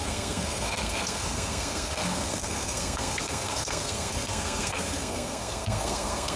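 Shrimp-and-pork balls wrapped in spring-roll wrapper deep-frying in hot oil: a steady sizzle with scattered sharp pops and crackles. A single thump about five and a half seconds in is the loudest sound.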